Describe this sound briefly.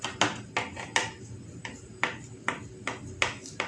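Knife sawing through the baked crust of a soft loaf.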